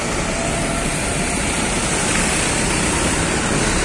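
Diesel bus engine running steadily under a constant hiss, after a brief dropout at the very start.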